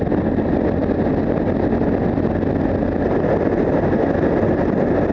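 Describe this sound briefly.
Yamaha TW 125's air-cooled single-cylinder four-stroke engine running steadily through an Akrapovic exhaust while riding along, mixed with wind rushing over the microphone.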